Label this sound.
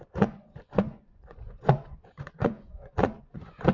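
whisk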